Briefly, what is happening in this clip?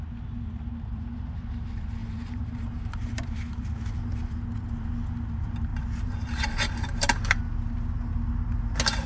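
A van engine running steadily under the open bonnet.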